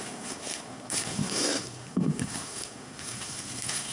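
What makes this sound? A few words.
packing wrap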